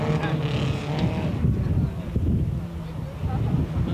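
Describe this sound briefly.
Several folkrace cars' engines revving hard as the pack races around a dirt track, their pitches rising and falling with each rev.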